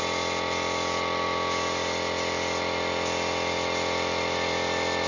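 Compressed-air paint spray gun spraying paint: a steady hiss with a steady hum of several tones underneath. The high hiss briefly thins twice, around one and two and a half seconds in.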